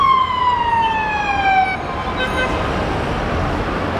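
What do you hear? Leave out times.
Steady traffic noise from a congested intersection of cars and buses.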